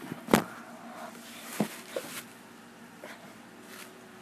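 A few sharp knocks and faint rustles of a phone being handled and moved, the loudest knock about half a second in and a smaller one a little over a second later.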